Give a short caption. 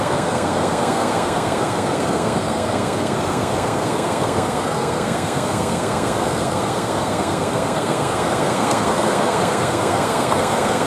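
Steady rush of sea surf, waves breaking on the shore.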